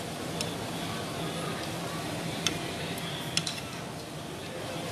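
Busy food-court background chatter with a few sharp clinks of chopsticks and utensils on bowls and plates, the loudest about two and a half and three and a half seconds in.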